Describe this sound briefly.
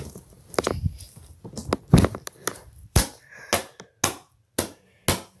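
A plastic DVD case being struck over and over as it is smashed.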